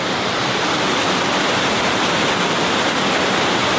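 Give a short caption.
Steady rush of a waterfall and water pouring over rocks.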